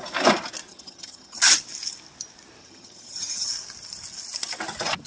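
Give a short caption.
A fork digging into a pile of wood-chip mulch and tossing forkfuls into a wheelbarrow: irregular crunches and rustles of chips, with half a dozen louder scoops.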